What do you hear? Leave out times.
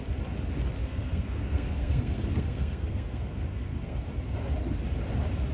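Seibu 30000-series electric train running along the track, heard from inside the driver's cab: a steady low rumble of wheels on rails.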